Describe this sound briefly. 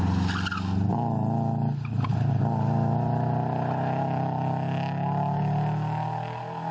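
Subaru Impreza rally car's flat-four engine revving hard as it accelerates through the gears, its pitch climbing and dropping back at each gear change, with tyres skidding on the loose surface.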